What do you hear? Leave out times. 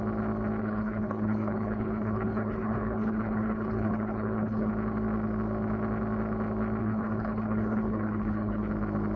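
Engine of a moving road vehicle running at a steady cruise, a constant hum over road and wind noise.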